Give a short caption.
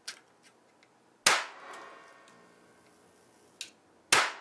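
High-voltage capacitor bank discharging into a CRT monitor circuit board.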